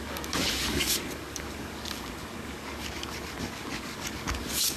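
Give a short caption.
Pencil and paper being handled while drawing: scattered short scratchy rustles and rubbing.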